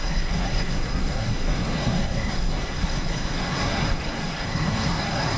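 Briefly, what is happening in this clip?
EA-18G Growler's twin General Electric F414 turbofan jet engines at taxi power: a steady high whine over a heavy rumble.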